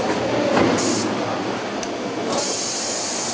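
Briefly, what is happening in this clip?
Truck assembly-line noise.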